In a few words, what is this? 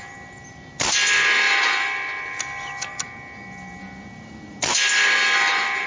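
air rifle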